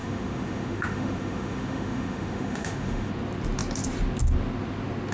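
Scattered clicks of a computer keyboard and mouse, a few at a time, with a dull low thump about four and a half seconds in, over a faint steady hum.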